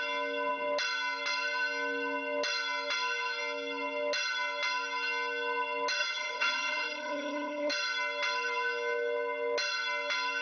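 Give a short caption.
A large church bell swinging full circle on its counterweighted wooden headstock.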